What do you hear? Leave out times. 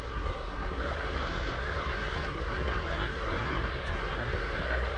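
Wind rushing over the microphone and road noise while riding a Kugoo G-Booster electric scooter at speed, with a faint steady whine running underneath.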